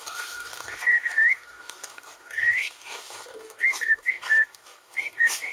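A person whistling in short phrases: two rising glides, then a run of quick up-and-down notes over the last couple of seconds, the kind of whistle used to call dogs.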